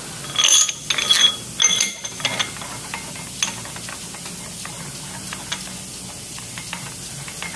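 Steel pump-head parts and a hand tool clinking together as the head is assembled: a cluster of sharp, ringing metal clanks from about a half to two seconds in, then light scattered ticking and clicking.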